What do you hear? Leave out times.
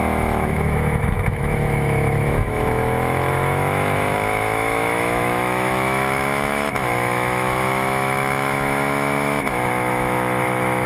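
Onboard sound of a sport motorcycle engine at full lap pace.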